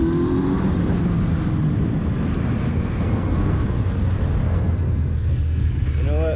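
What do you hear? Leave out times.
Suzuki Bandit 600's inline-four engine under way, its pitch rising and dropping several times as the rider accelerates, shifts and slows, with wind rushing over the microphone.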